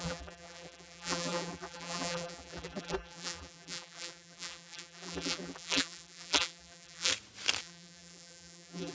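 Boots kicking and crunching in snow, then a string of sharp crackling tears and rustles, one or two a second, as handfuls of dry grass are pulled from under the snow.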